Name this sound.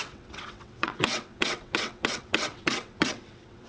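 leather sole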